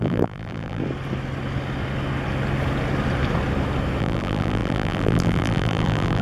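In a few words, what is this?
boat engine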